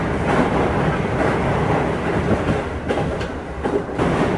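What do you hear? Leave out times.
A train running on rails: a loud, steady rumble with repeated clattering.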